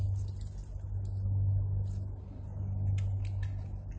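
A steady low hum throughout, with light crackling and rustling at a few moments as crisp baked pastry cones are handled.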